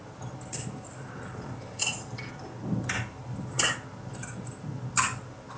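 Several light, irregular clicks and taps of plastic and metal as hands seat and clip a CPU heatsink and fan onto a motherboard inside a computer case.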